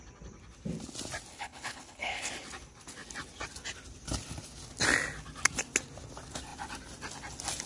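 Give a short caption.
Bandog puppy panting hard with its tongue out after several minutes of prey-drive training.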